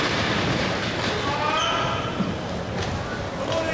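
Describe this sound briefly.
Arena crowd applauding a won point in a badminton hall.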